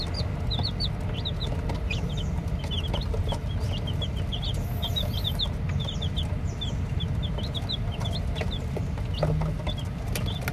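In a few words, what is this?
chick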